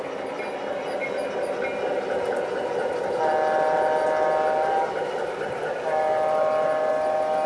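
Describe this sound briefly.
The on-board sound system of an MTH O gauge Alco RS-3 model diesel sounds its horn, a chord of several notes, in the long-long-short-long grade-crossing pattern. Under it, the train runs steadily along the track.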